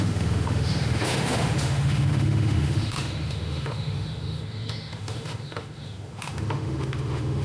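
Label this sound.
vehicle engine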